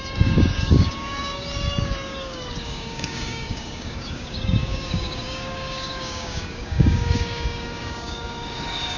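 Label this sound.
RC jet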